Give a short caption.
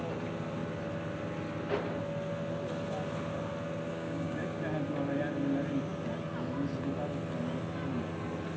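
Rescue boat's engine and fire pump running with a steady drone, mixed with the rush of a water jet sprayed from its hose.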